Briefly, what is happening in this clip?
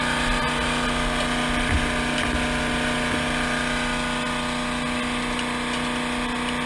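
A small engine running steadily, a constant drone with a fixed low hum.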